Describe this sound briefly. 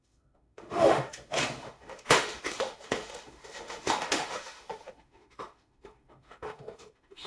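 Hockey trading cards, pack wrappers and a cardboard blaster box being handled as card packs are opened: irregular rustling and crinkling with short light clicks.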